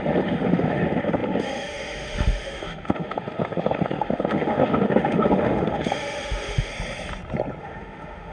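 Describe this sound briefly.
Scuba breathing through a regulator, heard underwater.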